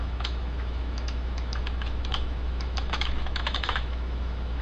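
Computer keyboard keys and mouse buttons clicking as Blender shortcuts are pressed: scattered single clicks, with a quick run of clicks about three to four seconds in.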